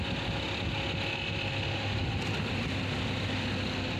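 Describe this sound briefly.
Auto rickshaw's small engine running steadily as it drives along a road, heard from inside the open cab, with a constant low drone and road noise.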